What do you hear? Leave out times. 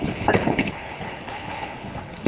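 Large broken rocks being shifted by hand in a dump truck's bed, knocking against one another and the bed in a series of separate clunks, about seven in all.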